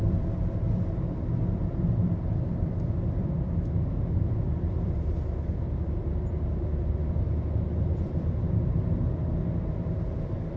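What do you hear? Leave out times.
Driving noise inside a Maruti Suzuki Baleno's cabin.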